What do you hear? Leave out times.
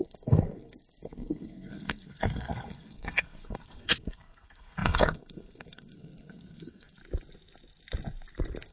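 Underwater sound from a camera carried by a diver: water rushing and gurgling around the housing, with many sharp clicks and knocks as the speared fish are handled on the spear shaft and stringer.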